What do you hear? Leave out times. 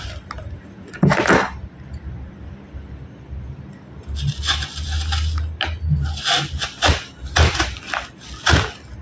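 Beaded flower stems clicking, rustling and scraping against each other and the plastic pot as they are pushed in and repositioned by hand, with a few louder scraping bursts.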